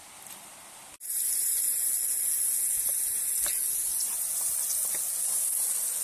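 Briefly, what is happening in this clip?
Steady high-pitched insect drone, with a few light, sharp knife taps on a wooden cutting board as garlic is cut.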